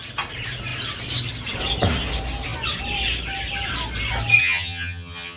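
A flock of budgerigars and zebra finches chirping and chattering together, many small high calls overlapping.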